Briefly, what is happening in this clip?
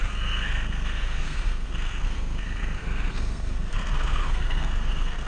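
Tamiya TA02 RC truck's RC4WD 45-turn brushed electric motor and gears whining in repeated rising and falling bursts as it is driven over dirt, over a steady low hum.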